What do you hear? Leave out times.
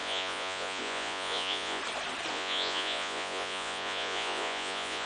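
A flowing stream: a steady rush of running water with small trickling splashes.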